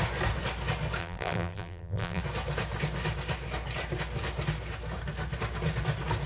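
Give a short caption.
A jug of drink being shaken hard, the liquid sloshing in a rapid, steady rhythm.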